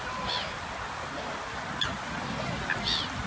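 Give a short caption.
Lakeside waterbirds calling: Canada geese honking and gulls calling in short, scattered calls.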